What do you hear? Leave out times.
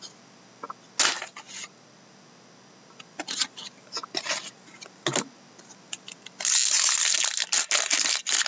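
Hockey trading cards and a pack wrapper being handled: scattered clicks and rustles.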